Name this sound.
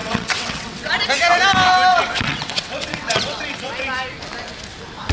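basketball game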